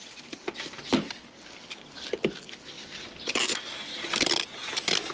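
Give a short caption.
A steel brick trowel scraping, chopping and slapping sand-and-cement mortar on a spot board. It comes as irregular sharp clicks and knocks.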